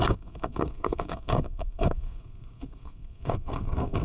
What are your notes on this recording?
The Lozere mounts. This desertic area is made of granite stones. It's completely different from surroundings. Here, I'm playing with the stones, in aim to show what is different with it. Especially, it screechs.